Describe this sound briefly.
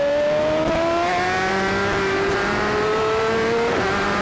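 Onboard sound of a racing superbike's inline-four engine at speed, over wind rush.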